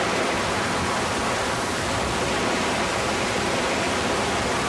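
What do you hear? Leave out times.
Loud, steady rush of freefall wind blasting across the camera flyer's microphone.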